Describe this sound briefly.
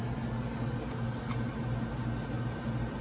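Steady low electrical hum and fan whir from the test equipment, with a few small, sharp metal clicks as a torque wrench tightens a 1.85 mm coaxial connector.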